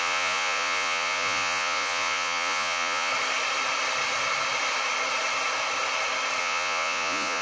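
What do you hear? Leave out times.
A hot-air plastic welding gun's blower running steadily while filler rod is welded into a plastic water tank. It gives a constant hiss with a few steady hum tones in it.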